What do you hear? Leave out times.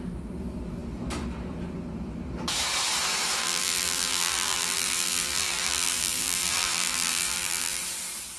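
A steady, low mechanical hum.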